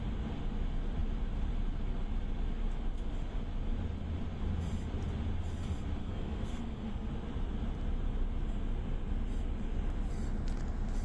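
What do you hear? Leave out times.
Steady engine and tyre noise from inside the cab of a heavy vehicle driving through a road tunnel, dominated by a deep low rumble.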